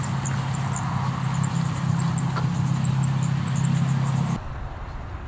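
Rice-field ambience: many short, scattered high chirps over a steady low hum. About four seconds in, the sound cuts off suddenly to a quieter background.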